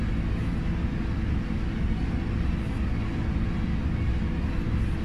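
Steady low rumble of background room noise, even throughout with no distinct knocks or steps.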